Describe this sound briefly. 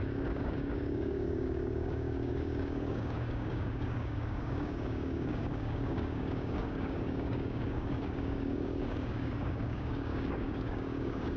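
Yamaha Raptor 350 quad bike's single-cylinder four-stroke engine running under way on the road.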